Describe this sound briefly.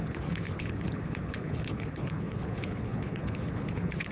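Foil-and-plastic snack packets crinkling and rustling as they are handled, in many short spells, over the steady low cabin drone of an Airbus A319 with IAE engines in cruise.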